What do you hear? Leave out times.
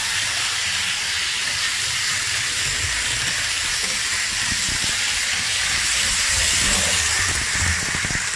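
Model diesel multiple unit running along the layout's track: a steady hiss of the wheels and motor.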